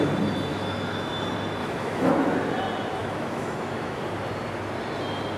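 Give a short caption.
Steady room noise, a low hum under an even hiss.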